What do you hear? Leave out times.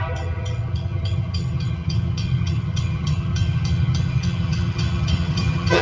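Freight diesel locomotives (an EMD GP40CU and GP40-2W) running with a steady low drone while the lead unit sounds its air horn for a grade crossing.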